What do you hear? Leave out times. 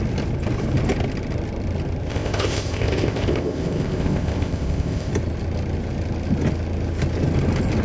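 Car engine and road noise heard from inside the cabin while driving slowly through town: a steady low hum.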